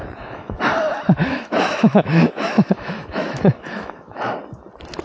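A person breathing hard and grunting in a quick run of short bursts, from about one to four seconds in.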